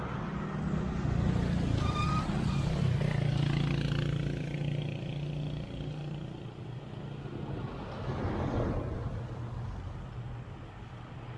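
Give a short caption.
Road traffic.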